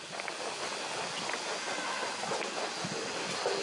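Steady outdoor background noise, a hiss of wind and distant ambience, with a few faint ticks about once a second.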